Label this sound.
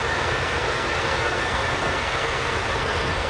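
truck engine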